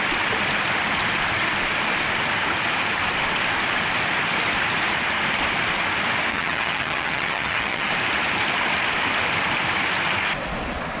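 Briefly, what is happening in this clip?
Steady rushing water noise.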